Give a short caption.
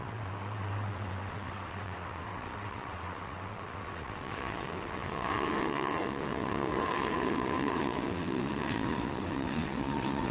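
Jet airliner engines at takeoff thrust.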